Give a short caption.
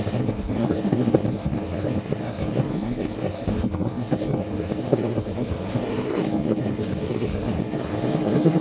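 Carriage wheels of a steam-hauled passenger train rolling and clattering over pointwork at low speed, heard from an open carriage window, with a dense rumble and many short knocks.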